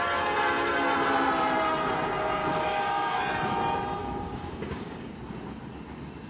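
Freight locomotive's multi-chime air horn sounding for a grade crossing, its chord sliding down in pitch as the engine passes and cutting off about four seconds in. Then comes the quieter rumble of freight cars rolling by on the rails.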